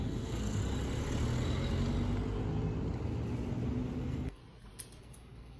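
Loud, steady low rumble of outdoor street noise. It cuts off abruptly about four and a half seconds in, leaving quieter background.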